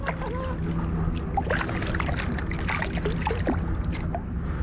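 Small splashes and drips of seawater as a small hooked fish is handled and lifted out of the surface, scattered short sharp splashes over a steady low rush of wind and waves.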